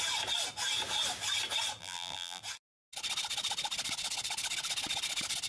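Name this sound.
hacksaw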